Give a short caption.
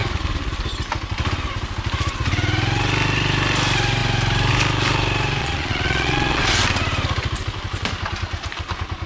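Small motorcycle engine running under load on a rough dirt trail, its pitch rising and falling several times as the throttle opens and closes.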